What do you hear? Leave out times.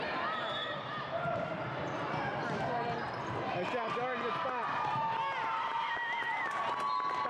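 Indoor volleyball play echoing in a large hall.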